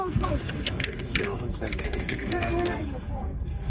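A quick run of small clicks and rattles about a second in, and a few more later, over voices talking in the background.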